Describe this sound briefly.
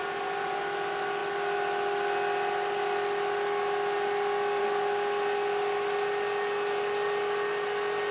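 Truck-mounted hydraulic loader crane and its truck's engine running, giving a steady mechanical whine of several tones.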